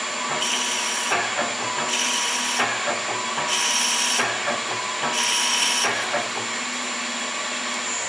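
Metal lathe spindle running at about 1050 RPM with a steady whine while the stepper-driven ball-screw carriage screw-cuts a 1 mm pitch thread in four passes, heard as four short bursts of higher-pitched noise about a second and a half apart.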